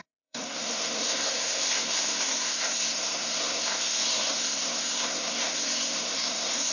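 Sliced carrots and onion sizzling steadily in a hot frying pan as they are stirred. The sound cuts out completely for a moment just before half a second in, then the loud sizzle carries on evenly.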